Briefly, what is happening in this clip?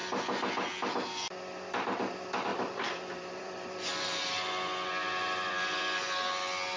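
Workshop sound with a steady low machine hum and stretches of hiss that start and stop abruptly.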